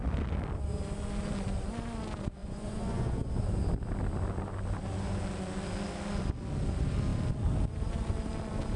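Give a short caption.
DJI Phantom quadcopter's motors and propellers buzzing steadily, heard up close from the camera it carries. The pitch wavers up and down as the drone changes speed and direction.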